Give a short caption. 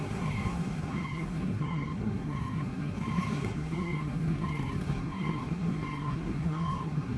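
Vehicle reversing alarm beeping at an even pace over a steady low engine rumble, as of a truck backing up.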